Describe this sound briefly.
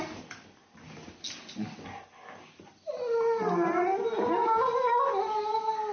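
Weimaraners vocalizing while play-fighting.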